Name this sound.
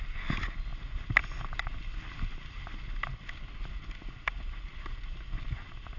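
dog sled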